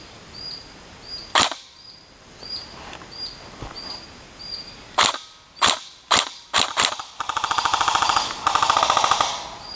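Airsoft guns firing: one sharp shot, then a few seconds later five quick single shots, then two rapid full-auto bursts of about a second each. A faint chirp repeats about twice a second in the background.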